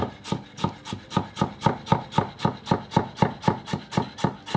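Chef's knife slicing raw butternut squash thin on a plastic cutting board: quick, even cutting strokes, about five a second.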